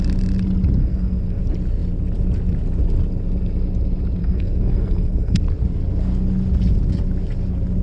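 A fishing boat's engine running steadily, an even low drone, with one sharp click a little past halfway through.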